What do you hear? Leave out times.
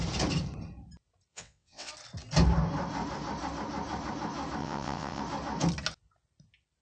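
Toyota FJ40 Land Cruiser's carbureted straight-six being started.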